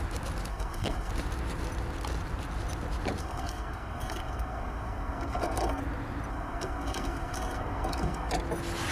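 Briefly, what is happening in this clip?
Thin titanium stove-pipe sheet being flexed and rolled by gloved hands against plywood: irregular metallic crinkles, scrapes and ticks.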